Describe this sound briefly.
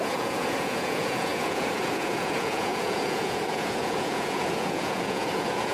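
Steady rushing of a small waterfall and river water, an even wash of noise with no breaks.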